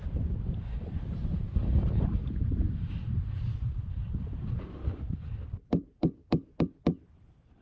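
Landscape edging blocks being shifted and set into place by hand, with low rustling and scraping. Near the end come five sharp knocks in quick succession, about three a second.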